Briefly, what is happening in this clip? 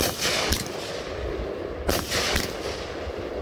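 A Raccoon Fireworks 'Bang Bros' 44-shot 500-gram consumer cake firing.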